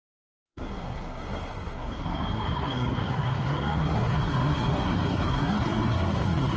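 MAN NG 313 articulated bus's diesel engine running, heard from inside the bus, cutting in about half a second in and growing louder as it pulls. A faint high whine rises in pitch over it.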